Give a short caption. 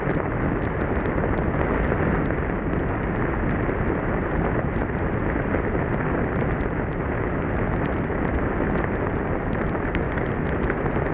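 Steady, loud wind rush on the microphone mixed with the engine and tyre noise of a BMW motorcycle riding at speed on a wet road in the rain. Many small sharp ticks run through it, typical of raindrops hitting the camera.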